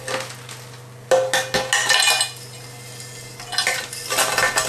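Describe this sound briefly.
Light metallic clinking and rattling in several bursts as the bare metal bike frame is handled during unwrapping.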